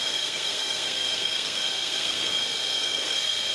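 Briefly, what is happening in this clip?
Traxxas RC car's electric motor and drivetrain running at speed, a steady high-pitched whine with tyre and gear noise from the road, heard close up from a camera mounted on the chassis.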